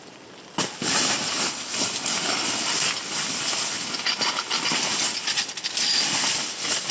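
Tent fabric rustling and crumpling as it is gathered up and folded, with many short, sharp crackles. It starts suddenly about half a second in.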